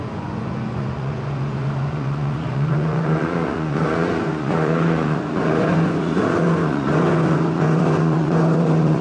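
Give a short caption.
Ram 2500 pickup's Cummins turbo-diesel straight-six running hard under the full load of a pulling sled.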